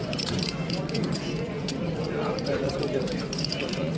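Poker card-room ambience: a steady murmur of background chatter with frequent small clicks of clay poker chips being handled and stacked at the table.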